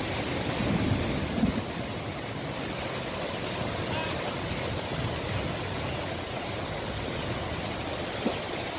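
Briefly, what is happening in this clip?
Rushing runoff water pouring down a hillside and across a road, a steady loud rush.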